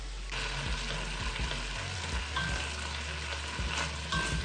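Strips of salted beef (cecina) frying in a little oil in an enamelled cast-iron pot: a steady sizzle that starts abruptly about half a second in, stirred with a wooden spoon, with occasional light knocks.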